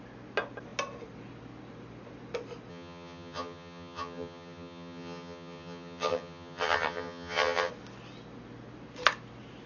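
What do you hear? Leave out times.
Wooden spatula tapping and scraping against a nonstick frying pan while prodding and lifting the edge of a thin crepe.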